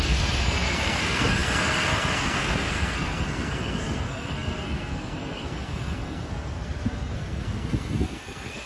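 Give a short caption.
Airbus A319-132 airliner flying overhead on its IAE V2500 jet engines.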